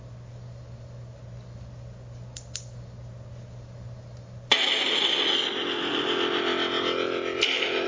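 Vader's Vault Mitsurugi 3K neopixel lightsaber, running a Plecter Pixel sound board, humming steadily at idle, with two quick clicks a little before the middle. About halfway through, the sound switches abruptly to a louder, fuller buzzing hum with many overtones.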